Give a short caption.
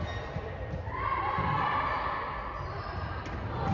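Volleyball play in an echoing gymnasium.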